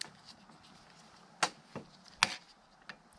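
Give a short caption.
Scattered sharp clicks and clinks of a Torx driver and metal lock parts being handled while a T25 screw is taken out of a truck's door lock cylinder.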